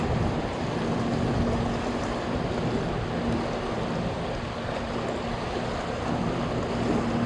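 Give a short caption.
Steady rush of water pouring through a dam's open floodgates, with a low steady hum that comes and goes underneath.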